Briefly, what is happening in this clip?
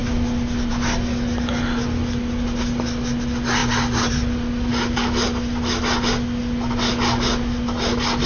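Ink pen scratching short strokes on sketchbook paper.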